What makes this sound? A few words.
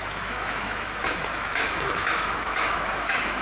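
clicks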